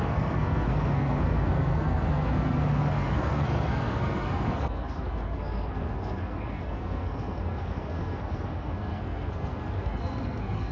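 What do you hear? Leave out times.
Road traffic: a steady wash of passing cars with a low engine hum.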